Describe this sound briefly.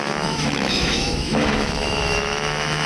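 Electric Align T-Rex 550E DFC RC helicopter flying aerobatics.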